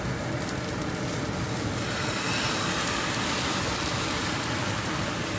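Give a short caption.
Bánh xèo crepe batter sizzling in a hot nonstick frying pan.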